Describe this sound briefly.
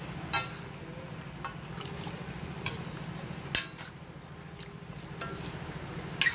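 Chicken and vegetables sizzling in a stainless steel wok while a metal ladle stirs, with sharp clicks and scrapes of the ladle against the pan.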